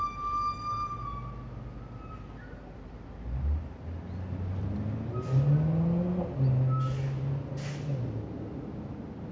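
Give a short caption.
Street traffic: vehicle engines running and passing.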